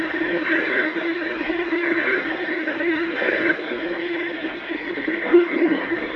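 Midland NOAA weather radio's speaker hissing with static between transmissions. Three short warbling data bursts come about a second and a half apart: the SAME end-of-message codes that close the weekly test.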